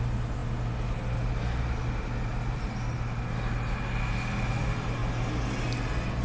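Steady low rumble of background noise, with a faint thin whine over it for a few seconds and a single click about six seconds in.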